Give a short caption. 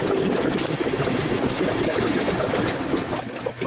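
TIG welding arc on a steel engine-mount bracket, running steadily with scattered crackling clicks as filler rod is fed in.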